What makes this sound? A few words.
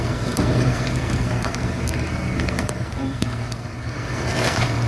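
foil balloon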